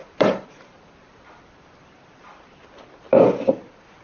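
A hand kneading stiff flour-and-water dough in a glass bowl, with two sharp knocks, about half a second in and again near the end, as the hand presses the dough against the bowl.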